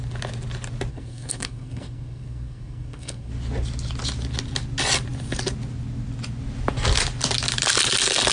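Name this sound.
card pack wrapper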